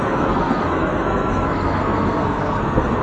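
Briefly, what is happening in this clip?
Steady roar of ocean surf on a sandy beach.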